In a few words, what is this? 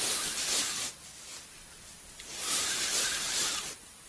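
fishing reel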